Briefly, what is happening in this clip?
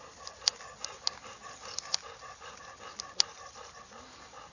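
Quick, steady panting of an animal close to the microphone, with several sharp clicks in the first part that stand out above it.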